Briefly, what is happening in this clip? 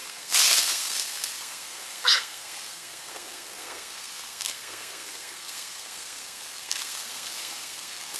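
Celebes crested macaques (Sulawesi black macaques) giving short calls at scattered moments.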